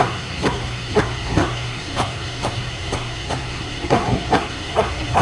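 Marker tip tapping out short tick marks on paper, a dozen or so quick strokes at about two a second.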